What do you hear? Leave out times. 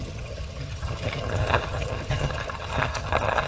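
Underwater ambience heard through a camera housing: a faint, steady crackling patter of small clicks, with a few louder knocks.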